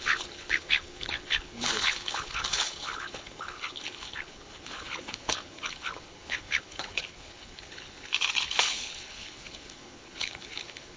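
Waterfowl calling, many short calls in scattered clusters.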